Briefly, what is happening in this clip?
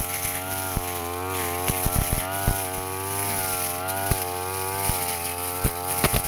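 Yasuka brush cutter's engine running at high speed while cutting grass and undergrowth, its pitch wavering up and down as the head meets the vegetation, with scattered sharp clicks.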